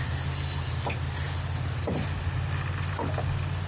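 Spinning reel being cranked to retrieve line, with short sharp clicks or knocks about once a second over a steady low hum.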